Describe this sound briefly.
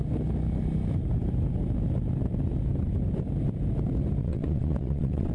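Indian motorcycle's V-twin engine running at steady cruising speed, with heavy wind noise on the microphone.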